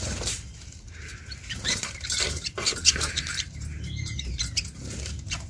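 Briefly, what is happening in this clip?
Small cage birds bathing in a shallow metal water bowl: quick splashes and wing flutters in the water, coming in irregular bursts.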